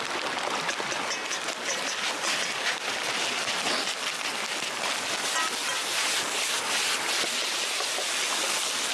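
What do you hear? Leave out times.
Egg and rice sizzling in a wok over a wood fire, with a steel ladle scraping and tapping against the pan in many short clicks.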